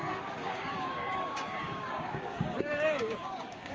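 Several men shouting and yelling over one another in a commotion, with one long drawn-out shout starting about half a second in and another sharp cry near the three-second mark.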